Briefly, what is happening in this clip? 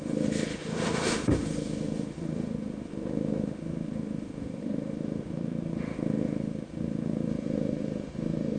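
Tabby cat purring steadily as its head is stroked, the purr pulsing evenly with its breathing.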